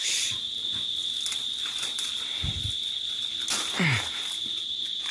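Insects chirring steadily at a high pitch, with light rustling of leaves and twigs as a lime is picked from the tree. A brief low sound falling in pitch comes about three and a half seconds in.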